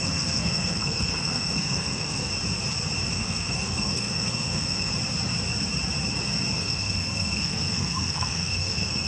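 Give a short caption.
Insects droning steadily at a high, even pitch over a continuous low rumble.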